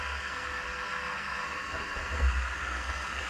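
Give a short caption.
Water splashing and churning around a fishing gig jabbed into lit shallows.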